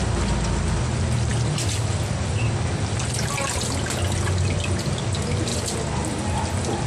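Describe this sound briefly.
Broth simmering in a metal pot, a steady bubbling and trickling.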